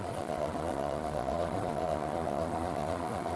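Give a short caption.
Bachmann G-scale Climax model locomotive running with its Soundtraxx Tsunami sound decoder playing a steady working sound, along with the rumble of the train's wheels rolling on the rails.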